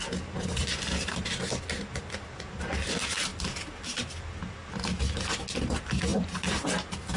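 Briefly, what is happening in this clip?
A sheet of paper being folded by hand into a paper airplane: faint, irregular rustling and crinkling, with short swipes as fingers press the creases flat.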